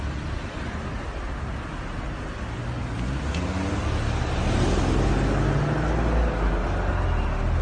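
Motorway traffic noise: a steady rumble and hiss of cars and tyres, growing louder about halfway through.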